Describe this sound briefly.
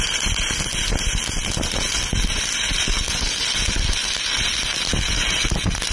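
Stick (shielded metal arc) welding: the electrode's arc crackling steadily in a dense run of irregular clicks as it lays a weld joining a round steel tube to a steel plate.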